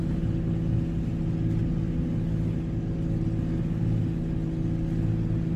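Engine of a Philippine outrigger boat (bangka) running steadily under way, a loud, even drone whose pitch does not change.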